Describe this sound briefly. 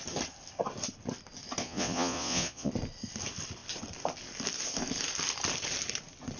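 Packing tape being torn off a cardboard box and clear plastic wrapping crinkling, in an irregular run of rustles, rips and scrapes.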